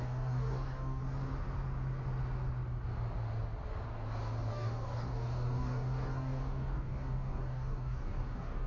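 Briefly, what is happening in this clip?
Mazda MX-5 NA's 1.6-litre four-cylinder engine running under way, its pitch stepping up and down a few times, with road and wind noise picked up by the camera's built-in microphone in the open cabin.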